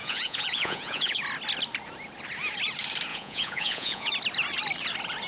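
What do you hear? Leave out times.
Many birds calling at once: a dense chorus of short chirps and whistles that rise and fall in pitch, overlapping throughout.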